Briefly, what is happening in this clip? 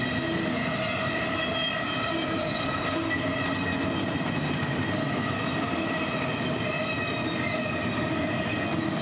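Double-stack container train's well cars rolling steadily past: a loud continuous rumble and clatter of steel wheels on rail, with a steady high ringing squeal from the wheels.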